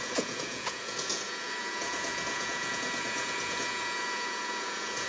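Electric hand mixer running steadily in a stainless steel bowl, beating oil and eggs, with a steady whine. Two sharp clicks come about half a second and half a second in.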